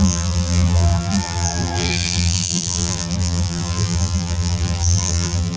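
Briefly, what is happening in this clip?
Outdoor background sound.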